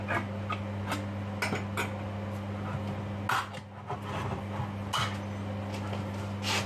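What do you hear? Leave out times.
Dishes, pans and utensils clattering and knocking on a kitchen counter at irregular moments during food preparation.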